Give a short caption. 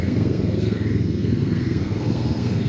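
Freshly drawn milk pouring in a thick stream from one stainless steel bucket into another: a steady splashing.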